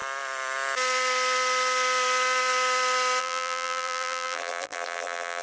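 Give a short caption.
Woodland Mills HM126 bandsaw sawmill running, its engine and band blade cutting through a basswood burl with a loud steady whine. The pitch jumps and sags several times as the cut goes on, with a few sharp clicks.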